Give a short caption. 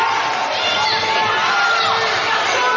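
Basketball game sound in a gym: a ball being dribbled on the court under voices.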